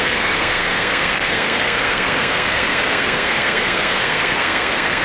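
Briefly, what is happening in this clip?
Steady, unchanging hiss with no other sound in it, the background noise of an old film's soundtrack transfer.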